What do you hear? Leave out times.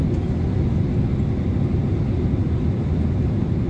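Steady low rumble of a Boeing 787-8 cabin in cruise, the mix of airflow over the fuselage and the Rolls-Royce Trent 1000 engines heard from a window seat.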